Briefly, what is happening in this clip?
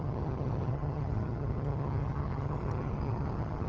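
Kawasaki Ninja H2's supercharged inline-four idling through an aftermarket slip-on exhaust.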